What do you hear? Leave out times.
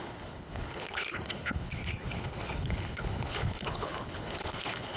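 Butyl tape being peeled and pressed onto short pieces of metal Z-bar by hand: faint, scattered scratchy rustles and tearing, with a few sharp clicks.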